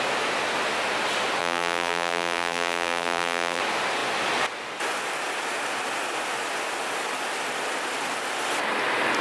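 Steady rain, an even hiss that briefly drops away about halfway through.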